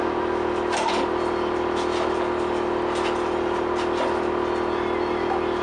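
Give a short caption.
Steady, unchanging workshop hum, with a few light knocks and clicks from hand work at the bench.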